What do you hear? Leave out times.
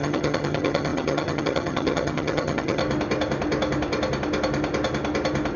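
Diesel injection pump test bench running a pump for an Isuzu 4JB1 engine, its DLLA154 nozzles chattering rapidly as they spray fuel into the graduated test glasses during a delivery test, over a steady hum.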